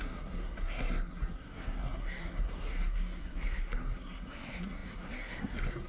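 Mountain bike being ridden over a dirt trail: a steady rumble of wind on the microphone and tyres on the ground, with a few sharp knocks as the bike goes over bumps.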